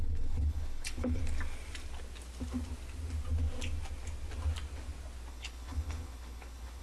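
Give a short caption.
Close-miked chewing and lip-smacking on barbecued pork trotters, with many sharp wet mouth clicks throughout.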